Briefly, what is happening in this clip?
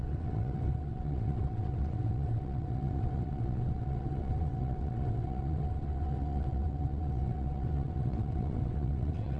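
Boeing 787-9's Rolls-Royce Trent 1000 jet engines at takeoff thrust, heard from inside the cabin: a steady deep roar and rumble with a constant whining tone above it, through the takeoff roll and into the climb.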